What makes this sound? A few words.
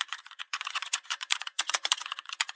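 keyboard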